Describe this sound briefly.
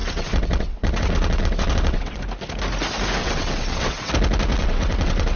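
Sustained automatic gunfire from several weapons: a dense, continuous firefight of rapid shots with a heavy low boom underneath.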